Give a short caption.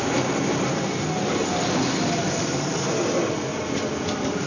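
Shizuoka Railway 1000-series electric train running in, its motor whine falling in pitch as it slows over rumbling wheel and rail noise.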